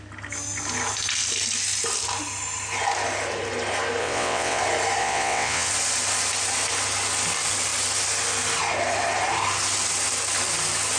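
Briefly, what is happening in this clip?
Water spraying from a handheld pet-bath shower head onto a tiled floor.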